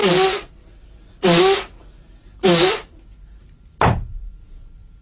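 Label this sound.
breathing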